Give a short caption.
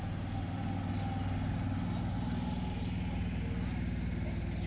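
ATV engine running steadily at low speed as the four-wheeler, towing a small trailer, passes close by.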